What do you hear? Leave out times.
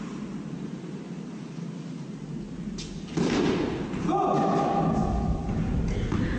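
Tennis ball knocks in a large indoor hall.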